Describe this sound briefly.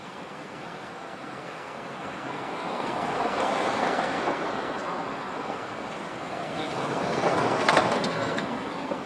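Road traffic passing: two vehicles go by, each a swell of tyre and engine noise that rises and falls.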